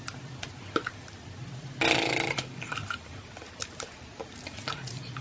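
Small clicks, lip smacks and rustles from a person's mouth, hands and clothing while signing, over a low steady hum. About two seconds in, a brief rushing noise, louder than the rest.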